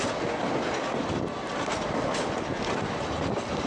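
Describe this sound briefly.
Excursion train's open cars and caboose rolling past, the wheels clicking over rail joints.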